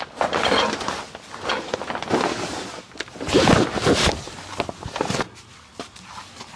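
Heavy fabric grill cover rustling and flapping as it is dragged off a barrel smoker, loudest about three and a half seconds in. It then goes much quieter, with a few light knocks.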